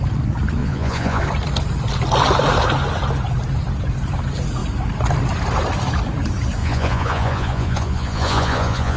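Waterside noise: a steady low rumble with water washing in short surges, the loudest about two and a half seconds in.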